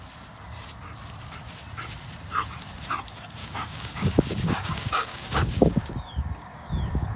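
German Shepherd puppies play-fighting in dry grass: short high yips and low play growls, with the crackle and rustle of paws scrambling through the grass, getting louder from about halfway.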